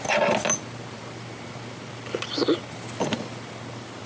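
A plastic squeeze glue bottle pulled out of a glass jar, clattering against the glass in one short burst, followed by two softer handling noises as the glue is applied to a paper and thread tag.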